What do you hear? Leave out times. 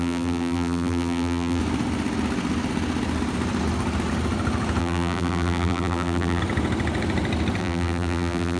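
Boat engine running steadily while under way, with a steady rushing hiss of water and wind over it.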